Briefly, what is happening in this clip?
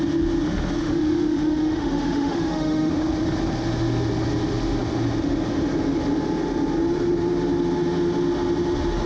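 Twin engines of a Yamaha AR230 HO jet boat running at full throttle, a loud, steady engine drone with the rush of jet thrust and spray from the stern while the boat carves turns.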